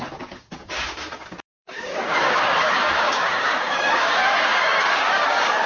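People laughing loudly and without a break from about two seconds in. Before that comes a short, broken stretch of fainter sound that cuts off.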